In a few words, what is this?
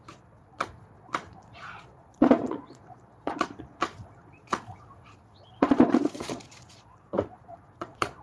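food chopping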